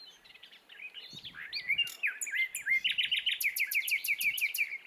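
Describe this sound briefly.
Common nightingale singing: varied phrases broken by short pauses.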